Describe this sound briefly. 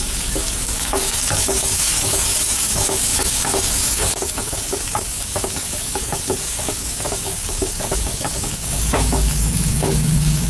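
Diced capsicum, carrot and onion sizzling in hot oil in a non-stick frying pan, stirred with a wooden spatula, with frequent light scrapes and taps against the pan.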